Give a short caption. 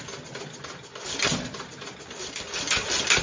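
Nelson Brothers hit-and-miss engine running on battery-and-coil ignition.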